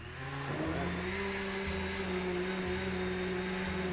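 Countertop blender motor switching on and running, its pitch rising over the first second or so as it comes up to speed, then holding steady while it blends a milky drink mix.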